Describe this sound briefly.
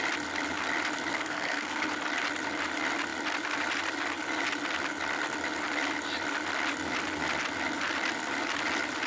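Steady riding noise from a road bike, picked up by a bike-mounted rear camera, with a continual light rattle.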